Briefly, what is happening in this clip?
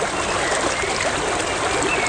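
Shallow stream running steadily over a stony bed, a continuous rush and trickle of water. A few short high chirps sound over it.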